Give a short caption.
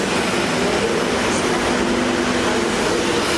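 A train running along the rails: a steady, loud rumble with faint whining tones through it.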